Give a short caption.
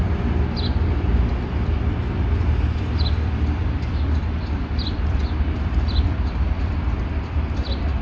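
Plan U diesel-electric train's engine running as it pulls away, a low rumble that slowly fades as it draws off.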